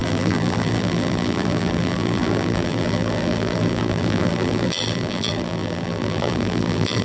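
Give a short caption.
Dishes and the wire rack of a loaded dishwasher clinking a few times as the rack is handled.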